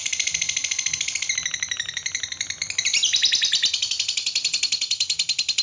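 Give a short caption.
Lovebird ngekek.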